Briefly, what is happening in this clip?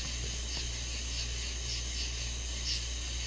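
Crickets chirping at night, a steady run of short repeated chirps over a constant low hum.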